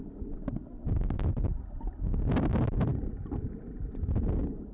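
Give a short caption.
Muffled water rumble and sloshing picked up by a camera held underwater, with several short louder bursts of splashing.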